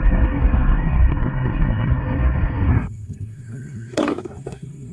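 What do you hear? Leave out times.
Offshore racing powerboat running at speed across waves.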